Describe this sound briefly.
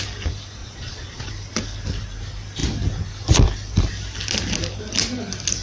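Hands squishing and squeezing a brown slime packed with pearl beads: irregular sticky crackles and pops with short clicks.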